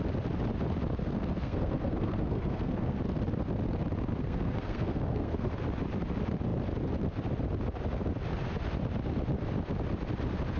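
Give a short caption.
Strong wind buffeting the microphone, a steady low rumble, over the rush of a choppy, wind-whipped sea.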